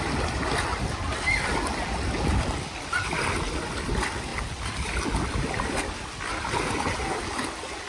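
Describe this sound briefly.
Dragon boat paddle strokes in still pool water: the blade repeatedly catching and pulling through the water, with splashing and churning on each stroke.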